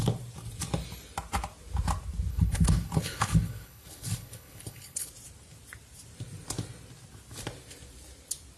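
Small hand-handling clicks and knocks as a USB cable is plugged into a power bank's second port and the cables and a small camera are moved about on a table; the clicks come thickest in the first half, then thin out.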